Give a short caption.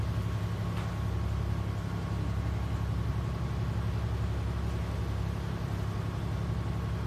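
Tour boat's engine running steadily underway: a low, even drone with a faint steady whine above it.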